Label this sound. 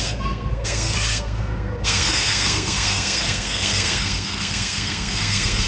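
flame jet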